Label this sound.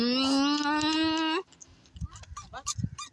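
call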